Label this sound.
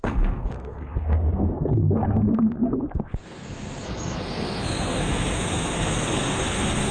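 waterfall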